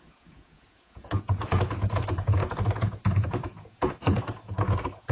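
Typing on a computer keyboard: a quick, uneven run of key clicks that starts about a second in.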